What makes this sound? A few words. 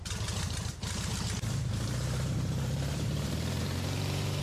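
buggy engine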